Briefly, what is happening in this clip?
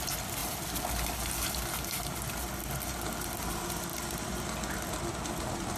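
Water boiling in a stainless steel pot on a gas stove, a steady bubbling hiss.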